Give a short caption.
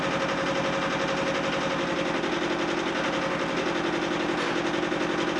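Yanmar YM155D tractor's small two-cylinder diesel engine running with a fast, even firing rhythm while the tractor is driven on its newly replaced clutch. The engine speed shifts several times.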